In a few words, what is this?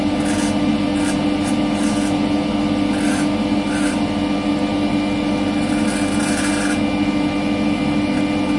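straight razor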